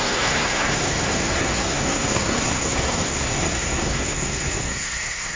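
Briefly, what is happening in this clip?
Loud, steady hiss with no pitch to it.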